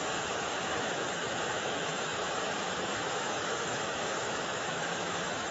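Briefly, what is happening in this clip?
Steady, even hiss of light wind and rippling lake water, with no distinct sounds standing out.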